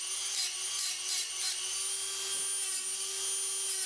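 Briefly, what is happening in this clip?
Five hammer blows on steel held in a bench vise, each ringing briefly, the last two lighter.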